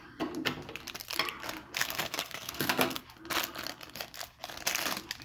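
Thin clear plastic packaging crinkling and rustling in irregular bursts as fingers work to open a small bag.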